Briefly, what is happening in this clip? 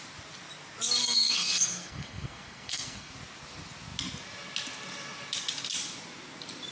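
Scattered plastic clicks and snaps from a Zoids Wild Liger model kit being handled, its blade weapons pressed back into place.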